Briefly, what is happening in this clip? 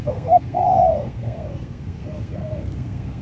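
Spotted dove (tekukur) cooing.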